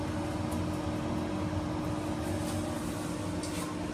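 Steady hum of ventilation machinery, with one constant low tone. A few faint light ticks come between about two and a half and four seconds in.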